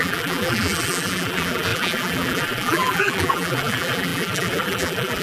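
Street noise dominated by a steady low motor-vehicle rumble, with faint voices in the background.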